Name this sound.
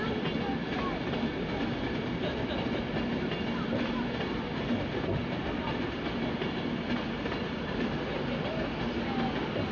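train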